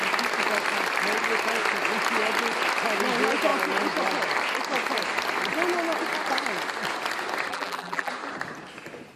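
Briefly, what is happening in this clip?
Concert hall audience applauding, breaking out at once and holding steady.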